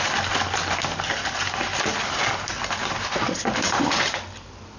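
Packaging being handled and opened by hand: a quick run of small crinkles and clicks that stops about four seconds in.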